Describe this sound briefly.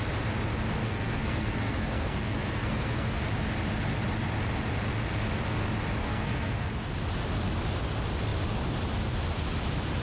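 A BRM Citius ultralight's engine and propeller drone steadily at takeoff power through the ground roll and climb-out, with a strong low hum.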